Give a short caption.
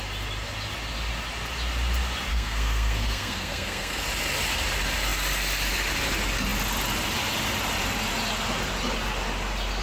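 City street traffic: a motor vehicle passing close by.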